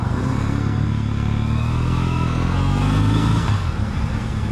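Triumph Bonneville T100's parallel-twin engine accelerating under way, its pitch climbing steadily for about three and a half seconds, then dropping abruptly near the end.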